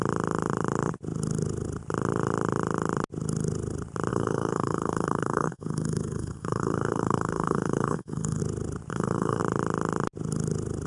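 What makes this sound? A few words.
cat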